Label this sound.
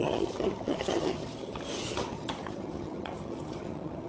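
paint roller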